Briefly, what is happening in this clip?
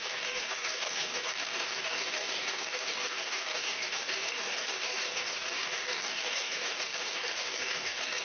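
Madas Model 20 electromechanical calculator running an automatic division with its covers off.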